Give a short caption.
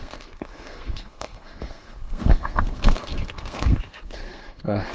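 Knocks, clicks and rustling from a mountain bike being moved through undergrowth.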